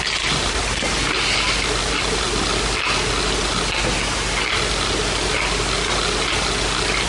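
A person biting into and chewing a fish wrap in a flour tortilla, with faint wet mouth clicks about once a second over a low steady room hum.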